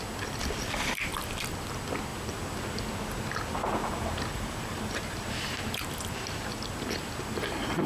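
A person chewing food close to the microphone, with scattered wet mouth clicks and lip smacks, one sharper than the rest about a second in. A brief voiced sound, like a hum, comes near the end.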